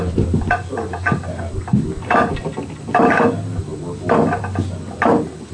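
Pool balls clacking against each other as they are packed into a triangle rack: irregular sharp clicks and knocks, the louder ones about a second apart, over a low steady hum.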